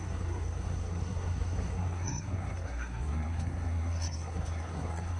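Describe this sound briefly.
Heavy earthmoving machine's diesel engine running with a steady low drone that dips briefly a few times.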